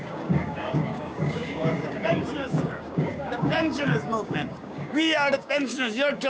Tolpuddle Festival 2010 / PVA / World listening day